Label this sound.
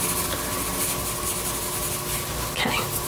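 pencil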